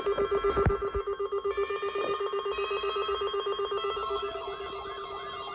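Several NOAA weather radios sounding their alert beeps together on receiving a Required Weekly Test: a rapid pulsing of several tones. A warbling siren joins in about four and a half seconds in.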